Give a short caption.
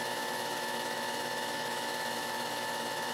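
Film projector running: a steady mechanical whir with a constant hum of several fixed tones, unchanging throughout.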